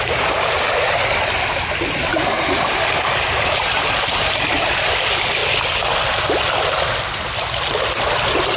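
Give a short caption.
Small waves lapping and washing against a rocky lakeshore.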